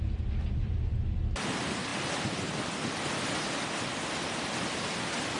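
A low rumble for about two seconds, then a sudden switch to a steady, loud rushing hiss of seawater breaking over a surfaced submarine's bow.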